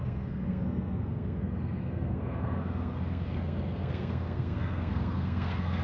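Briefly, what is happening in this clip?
North American SNJ Texan's Pratt & Whitney R-1340 Wasp radial engine and propeller running at power during an aerobatic display.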